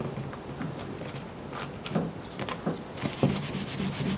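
Hand rubbing glued cardstock layers flat onto a paper explosion box, a quick even back-and-forth rubbing that starts about three seconds in, after a few faint paper rustles and taps.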